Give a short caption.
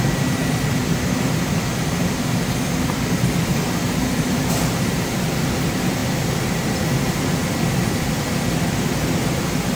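Steady hum and fan-like noise from running machinery, with a few faint clicks.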